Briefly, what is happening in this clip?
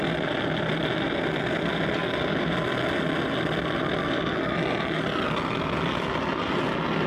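Gas blowtorch with a brass burner nozzle running steadily, a loud even rushing roar of the flame, as it is played on a burning plastic toy soldier.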